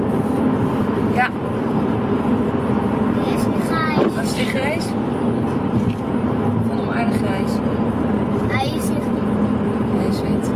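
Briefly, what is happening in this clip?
Steady road and engine noise inside a moving car's cabin, with short snatches of voices now and then.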